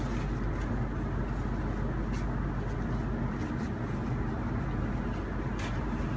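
Steady low background hum with a few faint light clicks.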